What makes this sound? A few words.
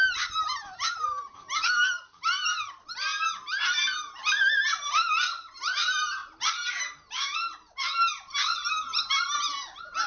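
puppy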